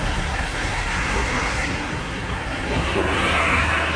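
A motor vehicle passing close by in street traffic. Its engine hum and noise swell to loudest about three to four seconds in, over a steady traffic din.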